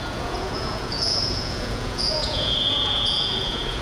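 Basketball shoes squeaking on a gym floor during play: a scatter of short high squeaks and one longer one about two and a half seconds in, over voices and general gym noise.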